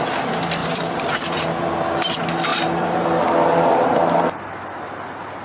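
Clinking and crunching of burnt debris, broken glass and charred metal scraps in fire ash, over a steady low hum. The sound drops off abruptly about four seconds in to a quieter background.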